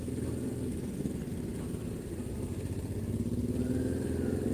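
Motorcycle engine running as the bike rides along, its pitch and loudness rising slowly as it gathers speed.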